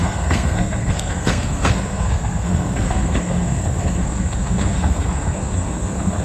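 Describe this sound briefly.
Steam excursion train rolling away on the rails.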